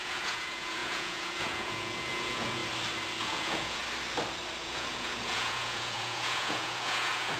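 Machinery of an automated robotic production line with ABB industrial robot arms running: a steady mechanical hiss and hum, with several sharp clunks of parts and fixtures, the loudest about four seconds in.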